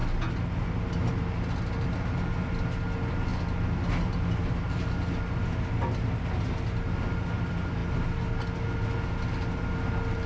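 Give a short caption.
Tractor engine running steadily under load, heard from inside the cab, as it pulls a PTO-driven stalk shredder through stubble: a constant low drone with a steady tone over it and a few faint ticks.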